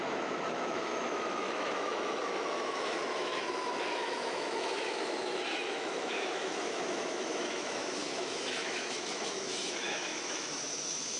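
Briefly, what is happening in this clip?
R68A subway train pulling into the station and braking: a loud, steady rumble of steel wheels on rail with light clicks over rail joints, a whine that falls in pitch as the train slows, and a thin high squeal.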